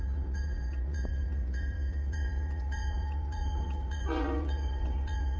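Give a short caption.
Horn of an approaching EMD SD40-2 diesel locomotive.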